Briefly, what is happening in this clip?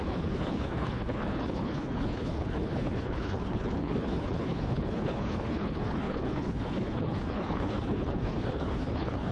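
Steady road and wind noise of a car driving at freeway speed, a constant low rumble of tyres and engine with wind buffeting the microphone.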